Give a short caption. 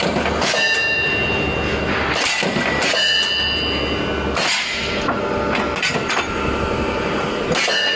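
CNC angle steel punching, marking and shearing line at work: an irregular series of sharp metallic bangs and clanks as the steel angle is struck and handled, some ringing on briefly, over a steady machine drone.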